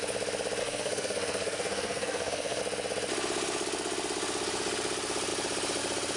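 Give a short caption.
Steady drone of running engines with several held tones over a rushing noise.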